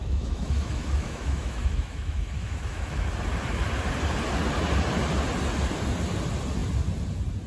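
City street noise, a wash of traffic that swells and fades in the middle as a vehicle passes, over a low rumble of wind on the microphone.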